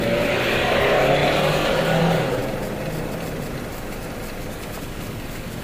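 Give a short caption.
Car engine and road noise heard from inside the cabin.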